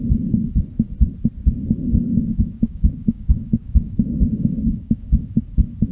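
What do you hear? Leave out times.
A woman's heartbeat, recorded up close, beating fast in an even rhythm of low thumps with a low hum beneath.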